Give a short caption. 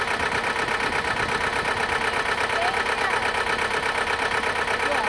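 An engine idling steadily, with a fast, even pulse.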